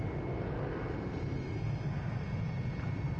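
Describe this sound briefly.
Twin jet engines of a Boeing 757-300 airliner, a steady loud rumble as it lines up and starts its take-off roll.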